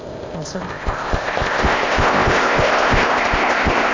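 Audience applause, starting faintly and building over the first second, then holding steady.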